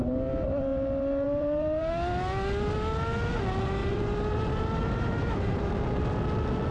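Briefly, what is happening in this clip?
Suzuki GSX-R1000 inline-four engine being ridden hard through the gears.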